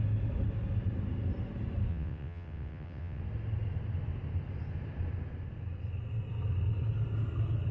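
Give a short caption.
Diesel train engine running with a steady low rumble and hum.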